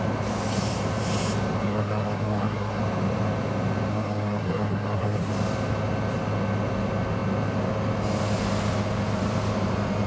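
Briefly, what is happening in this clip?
Terex Fuchs MHL340 material handler running steadily under load, its diesel engine and hydraulics working as the boom is lowered and folded back up. A constant low hum with a thin steady whine over it, and short hissing bursts now and then.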